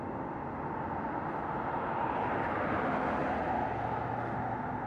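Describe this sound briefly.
A road vehicle passing by.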